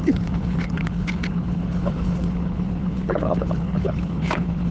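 Small clicks and taps of hands handling a bare hard-drive circuit board and its cables on a table, with a few sharper clicks in the second half, over a steady low hum.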